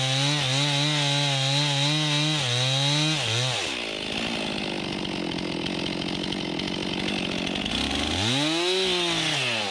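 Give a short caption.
Stihl MS 362 two-stroke chainsaw at full throttle cutting through a spruce trunk, its pitch wavering under load.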